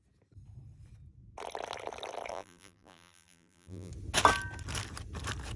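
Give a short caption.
Cleaver and food-preparation noises on a wooden board and wooden bowl: separate scrapes, knocks and sharp taps.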